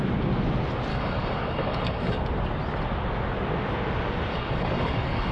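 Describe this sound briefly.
Steady wind rumble on the microphone and water slapping against a jon boat's hull.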